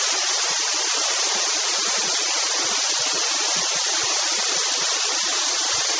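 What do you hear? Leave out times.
Waterfall cascading down a steep rock face: a steady, unbroken rush of falling water, mostly high-pitched.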